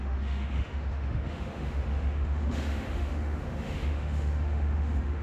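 Wind rumbling on the microphone: a steady low rumble that surges and eases, with a light hiss over it.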